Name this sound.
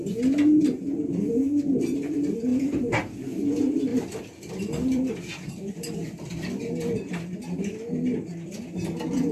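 pigeon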